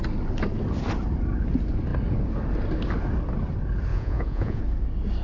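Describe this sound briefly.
A boat's engine running steadily, with wind on the microphone and a few sharp knocks and clicks scattered through.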